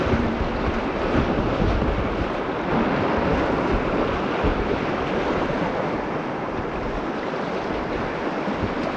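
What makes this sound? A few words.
river rapids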